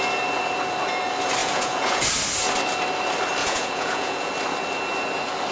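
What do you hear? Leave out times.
Steady cab noise of a CN SD40-2 diesel locomotive under way.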